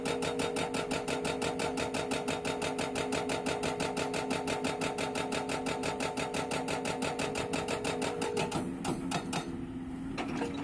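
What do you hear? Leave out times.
A JCB excavator's hydraulic rock breaker hammers on rock in a rapid, steady rhythm over the drone of the machine's engine.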